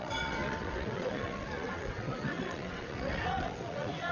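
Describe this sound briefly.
Outdoor ambience of a busy walkway: wind rumbling on the microphone and people's voices in the background.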